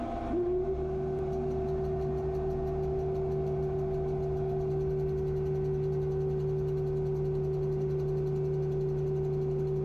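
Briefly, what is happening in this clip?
Steady hum of a boom truck's hydraulic-powered air conditioner, heard inside the truck's cab.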